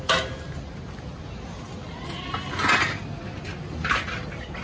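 An animal calling, once about three seconds in and more weakly near the end, after a sharp knock near the start.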